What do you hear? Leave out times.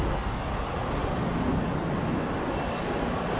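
Busy street traffic: a steady low rumble of passing buses, trucks and cars.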